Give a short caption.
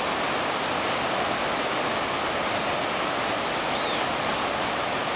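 River rapids rushing steadily over a rocky bed, an even roar of water.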